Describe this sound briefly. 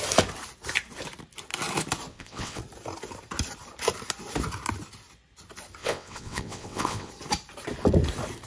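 A cardboard case of trading-card boxes being cut open and unpacked by hand: irregular scraping, tearing and crinkling of cardboard.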